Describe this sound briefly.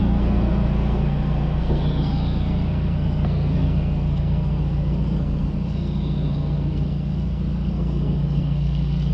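Narrowboat's diesel engine running steadily at low revs while the boat cruises along the canal, a low even drone that grows gradually quieter.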